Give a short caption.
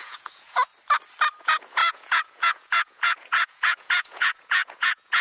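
Turkey call worked close by, running a long series of hen yelps.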